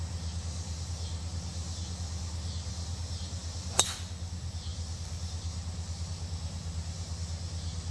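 A driver strikes a golf ball off the tee: one sharp crack about three and a half seconds in, over a steady low hum.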